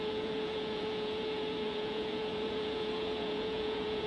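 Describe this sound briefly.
Steady machine hum: one constant tone over an even hiss, with no change in pitch or level.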